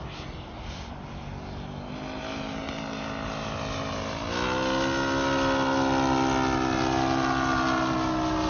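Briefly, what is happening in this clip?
Engine and propeller of a Seagull Extra 300 radio-controlled model plane in flight.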